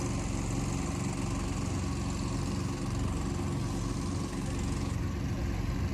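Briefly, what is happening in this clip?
Small boat's engine running steadily at cruising speed, a low even drone.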